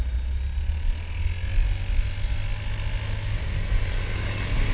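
Motor scooter riding along a road: the engine running steadily under heavy, low wind rumble on the microphone.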